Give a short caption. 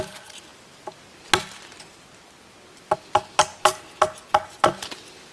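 Machete blade chopping a thin bamboo strip against a thick green bamboo pole.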